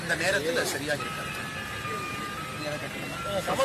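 Low, steady rumble of street traffic. A man's voice is heard in the first second. Through the middle a thin, steady high tone is held, stepping in pitch a couple of times.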